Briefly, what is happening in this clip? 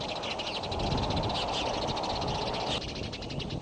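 Birds chirping rapidly and continuously, with a steady low rushing noise beneath.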